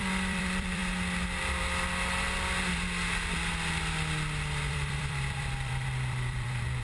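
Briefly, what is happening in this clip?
Suzuki GSX-R1000 K7's inline-four engine at speed on track.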